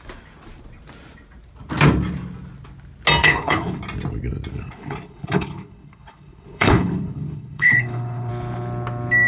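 Knocks and clicks as a microwave door is opened and a glass cup of water set inside, then the door shut with a loud thunk about six and a half seconds in. A keypad beep follows, the microwave starts running with a steady hum, and a second beep sounds over the hum.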